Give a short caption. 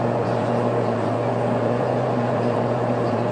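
Water running steadily into a sink basin and down the drain.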